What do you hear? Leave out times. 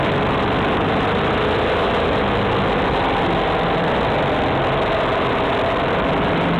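Car engine and road noise heard from inside a moving car: a loud, steady rush, with the engine's pitch rising and falling a little as the car speeds up and slows in traffic.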